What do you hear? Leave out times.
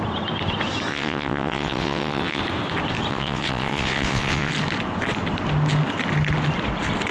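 Steady outdoor background noise with light, scattered footsteps on asphalt.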